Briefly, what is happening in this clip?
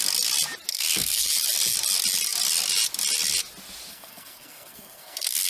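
Overhead fishing reel being cranked to wind in a hooked brown trout, a clicking, whirring winding noise. It goes in three spells.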